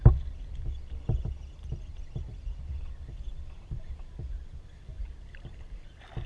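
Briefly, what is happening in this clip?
Small waves lapping and slapping against a small boat's hull, with irregular low knocks.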